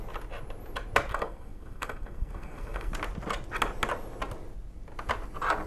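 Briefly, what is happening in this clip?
Small clicks, taps and scrapes of a DisplayPort cable connector being fiddled into the port on the back of a computer monitor.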